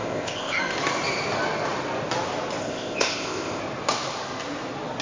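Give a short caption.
Busy badminton hall: irregular racket strikes on shuttlecocks from several courts and brief high sneaker squeaks on the court floor, over a babble of players' and spectators' voices echoing in the large hall.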